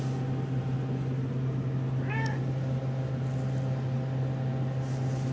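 A 7½-week-old RagaMuffin kitten mews once, a short high call about two and a half seconds in, over a steady low hum.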